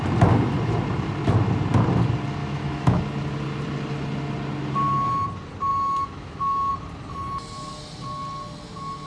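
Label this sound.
garbage truck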